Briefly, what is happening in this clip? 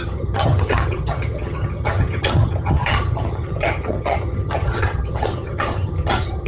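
Dog chewing a piece of raw chicken: wet smacking and licking with irregular crunchy clicks.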